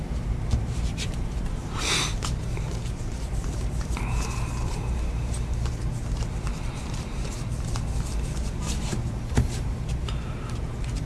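Baseball trading cards being handled, slid off a stack and flipped through in the hands. There is a brief rustle about one and a half seconds in and a light tap near the end as a card is set down on the mat, over a steady low hum.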